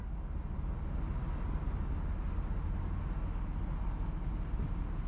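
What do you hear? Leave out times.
Steady low rumble of road traffic waiting at a light.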